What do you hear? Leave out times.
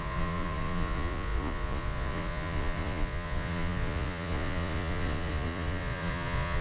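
BMW S1000RR inline-four engine running at steady revs under way, with heavy wind rush on the bike-mounted microphone.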